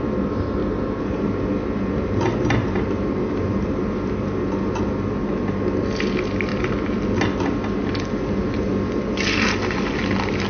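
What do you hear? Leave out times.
Cornstarch-coated chicken breast cubes frying in hot oil in a nonstick pan: a steady sizzle.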